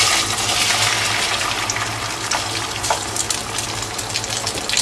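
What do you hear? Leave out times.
Beaten egg with onion and chilli sizzling in oil in a nonstick frying pan as an omelette fries: a steady hiss with scattered crackles and pops.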